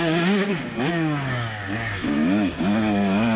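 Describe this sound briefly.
Two-stroke motocross bike engine revving hard and dropping back again and again while being ridden around a dirt track.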